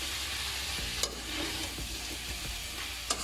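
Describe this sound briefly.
Chop suey vegetables and meat sizzling in a metal wok while a slotted metal spatula stirs and tosses them, with a few sharp scrapes of the spatula against the pan.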